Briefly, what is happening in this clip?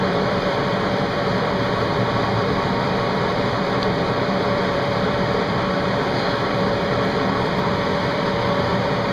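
Steady machine hum and hiss, unchanging throughout, with a faint constant tone in it, like a fan or air-conditioning unit running in a small room.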